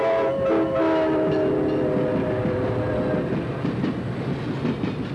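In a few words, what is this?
passenger train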